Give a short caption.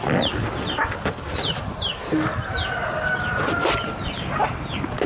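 Birds, likely poultry, chirping over and over in short, falling calls, with a few louder knocks in between.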